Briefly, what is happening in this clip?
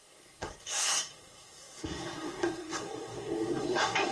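Wooden board and cut broom-handle pegs handled on a tabletop: several sharp wooden knocks and clicks.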